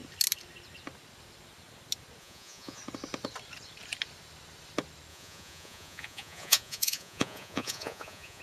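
Socket ratchet clicking as it is rocked back and forth on a seized two-piece spark plug that barely turns: a quick run of small ratchet clicks about two and a half seconds in, and separate sharp metallic clicks scattered through the rest.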